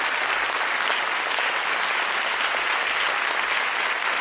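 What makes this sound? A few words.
applause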